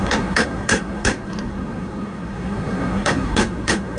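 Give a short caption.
Hammer taps, metal on metal, driving the old needle bar bushing out of a Juki industrial sewing machine head.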